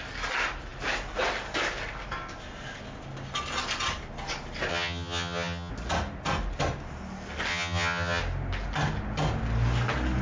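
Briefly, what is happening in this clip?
Irregular scraping and knocking from hand work on a brick wall and steel lintel.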